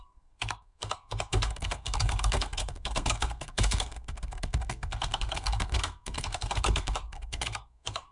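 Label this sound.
keyboard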